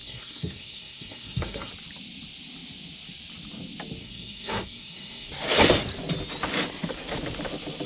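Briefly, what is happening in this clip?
Bumps and knocks on a canoe's hull as a landed fish is handled in the boat, over a steady high hiss.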